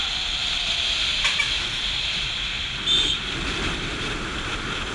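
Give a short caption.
Motorbike on the move: steady wind rush over the microphone mixed with the engine and tyre noise.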